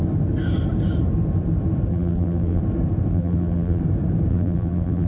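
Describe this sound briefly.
Airbus A321 cabin noise during the climb: a steady, loud, low rumble of engines and airflow.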